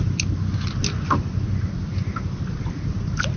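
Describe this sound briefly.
A steady low hum with scattered light clicks and ticks throughout.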